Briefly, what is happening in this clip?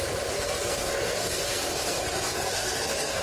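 Propane Cajun burner running at a very hot flame, a steady rushing noise, with the skillet of mussels above it flaming in burning olive oil.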